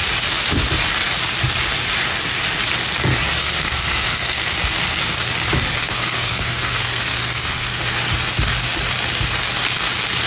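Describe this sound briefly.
Sliced zucchini, onion, spinach and bell pepper sizzling steadily in a nonstick frying pan, with scattered light clicks and scrapes from a spatula stirring them.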